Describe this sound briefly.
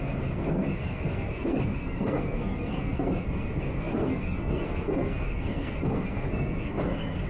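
Inside a JR East GV-E400 series diesel-electric railcar running along the line.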